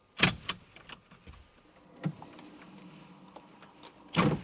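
Electric seat-belt tensioner for the front-left belt, run in an actuator test, whirring steadily for about two seconds as it draws the belt tight. A sharp knock comes about half a second in, a click just before the motor starts, and a thump near the end.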